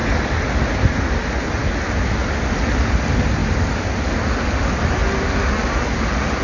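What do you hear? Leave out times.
Steady rush of a shallow flowing stream with a low rumble underneath. A few faint brief sounds rise above it.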